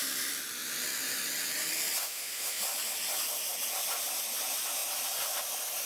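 Handheld sandblaster nozzle blasting abrasive grit at a rusty steel car subframe: a steady, unbroken hiss of compressed air and grit stripping rust, scale and grime off the metal.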